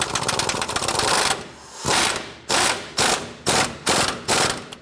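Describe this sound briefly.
Cordless impact wrench running a nut onto the upper control arm's front bolt: a few faint clicks.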